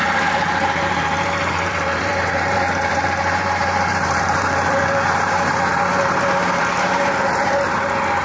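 Plate compactor's small engine running steadily at an even pitch.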